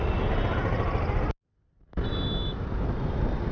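Motor scooter road noise and rumble with traffic around it. The sound cuts out for about half a second near the middle, then comes back with a brief high-pitched tone as the scooter rides on.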